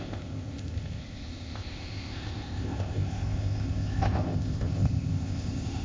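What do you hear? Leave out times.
An engine running steadily with a low hum.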